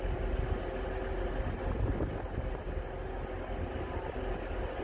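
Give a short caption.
Diesel multiple unit idling at the platform: a steady engine hum with a few held tones over an uneven low rumble.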